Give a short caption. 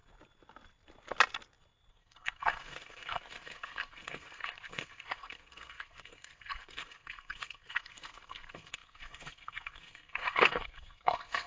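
Water sloshing and splashing irregularly as a toy sand dump truck is washed, with a few louder splashes along the way.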